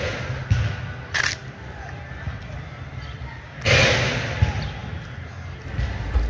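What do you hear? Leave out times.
Outdoor ambience on a walk.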